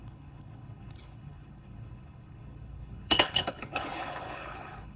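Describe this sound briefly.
A metal butter spreader faintly scrapes crumbly milk-butter spread across thick toast.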